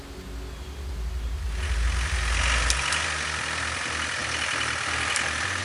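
Off-road Land Rover Defender's engine running. A deep rumble is loudest in the first half, then it settles into a steadier running sound with a few sharp clicks.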